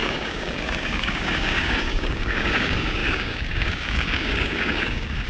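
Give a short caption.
Mountain bike riding down a frozen trail, heard from a chest-mounted action camera: a steady rush of air on the microphone and the tyres rolling over hard, icy ground, the noise swelling and easing with the terrain.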